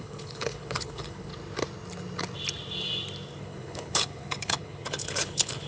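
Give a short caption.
Freezer frost ice crunching and cracking in irregular sharp crunches.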